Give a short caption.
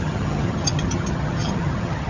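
Steady low background hum with scattered light clicks and clinks.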